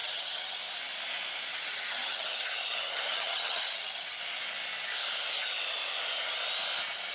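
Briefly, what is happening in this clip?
A 2½-horsepower Skil circular saw running on a battery-fed 2000-watt inverter.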